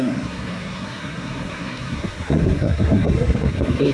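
A person's voice holding one low, drawn-out hum or vowel for about two seconds, then a louder low rumbling noise for the last second and a half.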